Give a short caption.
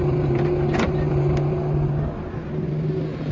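Kubota KX155-5 mini excavator's diesel engine running steadily under load while the machine works its boom and bucket.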